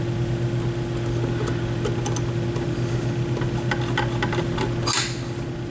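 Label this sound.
screwdriver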